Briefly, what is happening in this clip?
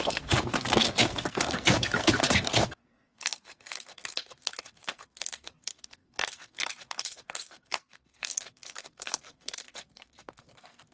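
Hands squeezing and poking slime, a dense run of crackling, popping clicks as trapped air is pressed out.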